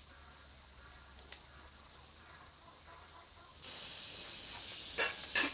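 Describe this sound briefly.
Loud, steady, high-pitched chorus of cicadas.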